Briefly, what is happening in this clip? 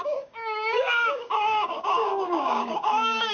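Newborn baby crying in a string of short, high-pitched cries, one after another.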